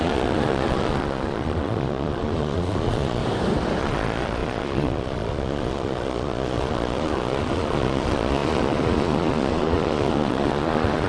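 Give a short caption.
Ocean surf breaking and washing over a rocky shoreline, swelling and easing, with wind buffeting the microphone.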